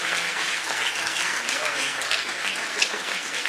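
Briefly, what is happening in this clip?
Audience applauding, gradually dying down, with a few faint voices over the clapping.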